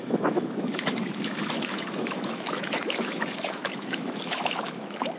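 Sea water splashing and slapping against a kayak's hull while a hooked mackerel thrashes at the surface, in many short, irregular splashes, with wind on the microphone.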